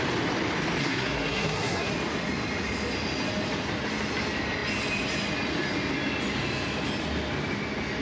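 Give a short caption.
Loaded auto rack freight cars rolling past with a steady rumble of steel wheels on rail, and thin, high wheel squeals wavering over it.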